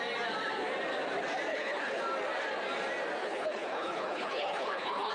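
Many voices talking at once, overlapping into indistinct chatter that carries on without a break.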